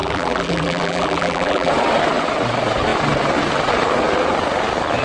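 Helicopter with its main rotor turning at speed, a loud, steady rotor and engine noise.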